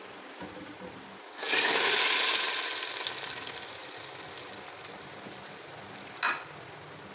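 Hot tadka of oil, fried garlic and onion poured onto cooked whole masoor dal: a sudden loud sizzle about one and a half seconds in that slowly fades over the next few seconds. A single sharp knock near the end.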